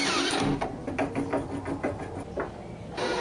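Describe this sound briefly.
Electric drill run in about six short bursts, its whine sliding up and down in pitch as the load on it changes.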